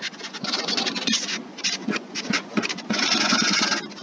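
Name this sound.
stylus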